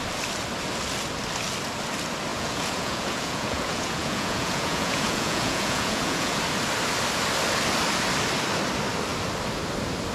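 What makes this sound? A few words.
ocean surf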